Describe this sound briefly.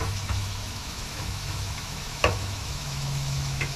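Metal spatula stirring yogurt curry in a blackened pan, with irregular scrapes and clinks against the pan over a steady soft sizzle from the heated curry.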